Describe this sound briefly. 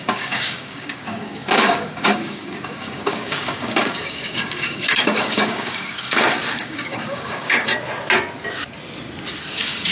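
Irregular knocks, scrapes and rubbing of objects being handled.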